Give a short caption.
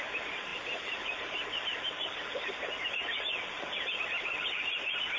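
Rapid, high-pitched chattering animal calls.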